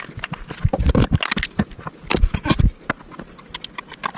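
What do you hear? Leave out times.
Hands handling action-figure packaging and parts: clear plastic blister tray crinkling and rustling.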